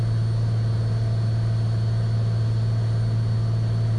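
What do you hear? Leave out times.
Steady drone of a Cessna 182 Skylane's piston engine and propeller in cruise, heard inside the cabin, with no change in pitch or level.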